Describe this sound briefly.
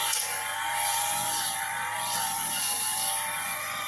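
Backpack brush cutter's small petrol engine running steadily while cutting grass. Its pitch rises and falls slightly.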